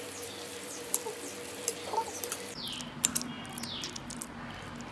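Small metal utensils stirring and tossing noodles in a tiny iron kadai, with light scattered clicks of metal on the pan and a soft sizzle that stops about halfway. In the second half, a few short falling chirps, most likely birds in the background.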